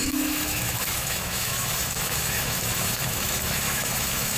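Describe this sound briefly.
Chicken feet simmering in adobo sauce in a metal wok, with a low steady sizzle. A metal utensil clinks and scrapes against the pan as it stirs.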